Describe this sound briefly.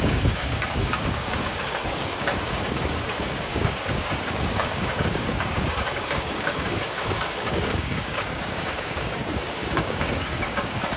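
Heavy rain mixed with hail pouring down: a steady, dense hiss peppered with small sharp ticks of hailstones striking.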